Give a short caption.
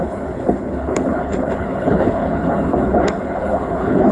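Electric commuter train running at speed, heard from inside the front car: a steady rumble of wheels on rails with scattered clicks and knocks.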